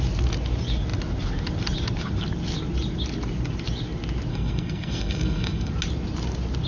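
Emerson All-American Five tube radio playing at a low, fixed level: a steady low hum with scattered faint ticks and crackles. The volume control makes no difference to the level, a clue to a fault in the audio stage.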